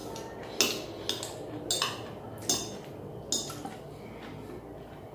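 Metal fork and spoon clinking and scraping against a plate while eating, a handful of sharp clinks at irregular intervals.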